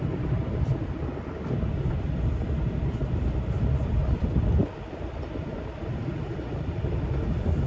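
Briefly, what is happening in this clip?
Steady low rumble on board a sailing yacht motoring slowly through the marina, with wind buffeting the microphone.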